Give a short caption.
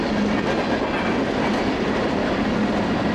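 Freight train of covered hopper cars rolling past at close range: a steady, dense rumble and clatter of steel wheels on rail.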